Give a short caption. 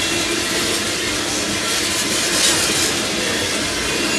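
CSX freight train's container well cars rolling steadily past, the wheels on the rails making a continuous rumble and hum with a few clicks.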